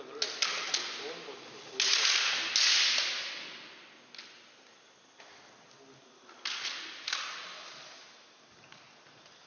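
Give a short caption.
Kendo sparring: sharp cracks of bamboo shinai strikes and stamping feet on a wooden floor, echoing through a large hall.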